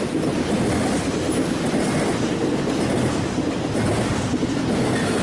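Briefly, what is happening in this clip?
Double-stack intermodal freight cars rolling past close by: a steady, loud rumble with the repeated clickety-clack of wheels passing over rail joints.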